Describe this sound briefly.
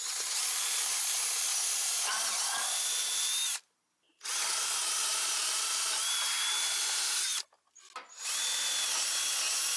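Ryobi ONE+ 18V cordless drill running a 5/16-inch twist bit through a wooden board, at a steady full speed. It runs in four long bursts with brief stops between them.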